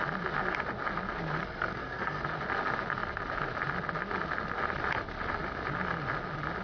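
Heavy rain beating on a moving car, heard from inside the cabin over steady road and engine noise, with a couple of sharp taps of heavier drops or the wipers.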